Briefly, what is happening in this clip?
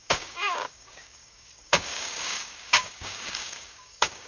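Insects droning steadily in a high, even band, with scattered rustling and small knocks.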